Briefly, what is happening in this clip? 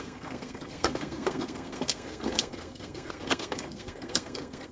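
Plastic mahjong tiles clicking and clacking against each other and the felt as walls are pushed into place, tiles are drawn and discards are set down.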